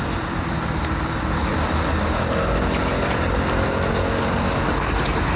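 A steady low engine drone that grows slightly louder about one and a half seconds in.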